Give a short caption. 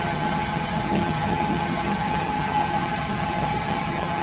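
Enclosed diode laser engraver with air assist running while it engraves a test grid into a rubber sheet: a steady machine hum under a constant high whine.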